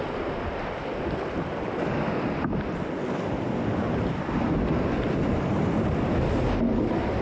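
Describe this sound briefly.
Rushing whitewater of a flooded river heard from a kayak running the rapids: a steady roar of churning water with a few splashes and knocks against the boat and camera.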